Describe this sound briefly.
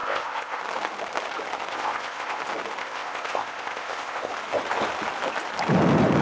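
Heavy rain pattering on an open wooden boat and its canvas cover, a dense hiss full of small drop impacts.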